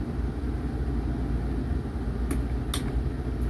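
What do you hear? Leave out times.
Cardboard toy box and plastic playset pieces being handled.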